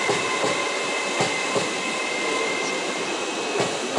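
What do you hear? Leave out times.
LNER Azuma (Hitachi Class 800-series) express train running past, its wheels clicking in pairs as each bogie crosses the rail joints, over a steady rumble and a high whine.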